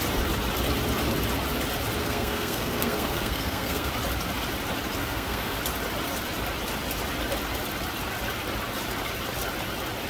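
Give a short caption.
Steady rain falling on a corrugated metal roof and trees, an even hiss of rain threaded with many small drop ticks.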